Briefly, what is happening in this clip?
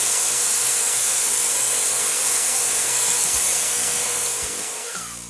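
Tormach 1100M CNC mill's spindle running at its maximum 7,500 RPM while a 1/8-inch four-flute carbide end mill takes a finishing pass, with a steady hiss over the cut.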